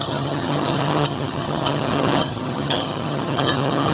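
Garlic sizzling in hot oil in a steel kadai while a flat steel spatula stirs it, with scattered clicks and scrapes of metal on metal.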